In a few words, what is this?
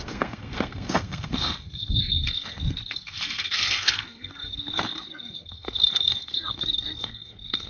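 wind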